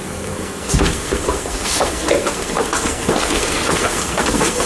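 Low hallway room tone, then from about a second in a run of irregular footsteps and small knocks on a hard floor.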